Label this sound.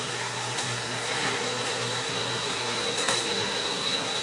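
room tone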